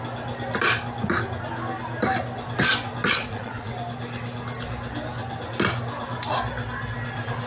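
Metal spoon and fork clinking and scraping against a ceramic plate while eating: about seven sharp clinks, most of them in the first three and a half seconds, over a low steady hum.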